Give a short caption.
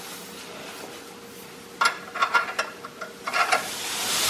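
Someone working under a car.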